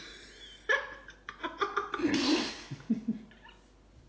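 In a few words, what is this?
laughter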